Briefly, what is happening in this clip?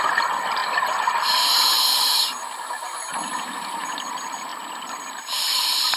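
Scuba diver breathing through a regulator underwater.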